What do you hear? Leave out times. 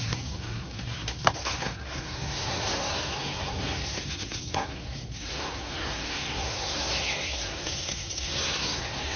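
Hands crushing and kneading gritty sand-cement chunks in a tub of muddy water.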